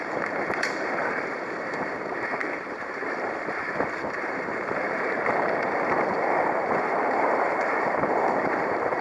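Mountain bike rolling fast along a dirt singletrack: a steady rushing of knobbly tyres on dirt, with a few sharp clicks and knocks from the bike rattling over bumps, the sharpest about a second in.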